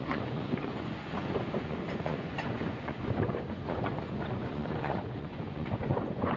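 Passenger train running along the track, heard from aboard, with wind rushing over the microphone and irregular rattles and knocks from the carriage.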